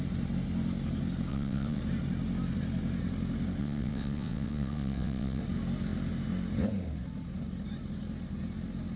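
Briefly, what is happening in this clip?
Two sport motorcycles at a drag-race start line: engines idling with a deep rumble.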